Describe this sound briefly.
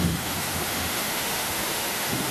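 Heavy thunderstorm rain driven by downburst winds: a steady hiss of the downpour, with several gusts rumbling and buffeting against the microphone.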